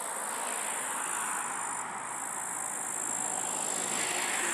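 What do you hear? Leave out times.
Road traffic passing close by.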